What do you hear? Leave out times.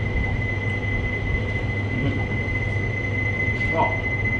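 Steady low machine hum with a constant high-pitched whine over it, unchanging throughout.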